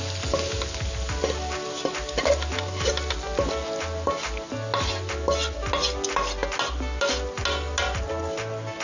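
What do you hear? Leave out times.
A metal spatula scrapes and knocks against a coated wok as fried vegetable sauce is scraped out onto a plate.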